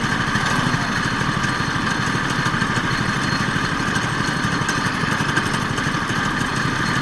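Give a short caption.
Go-kart engines idling steadily, with no revving.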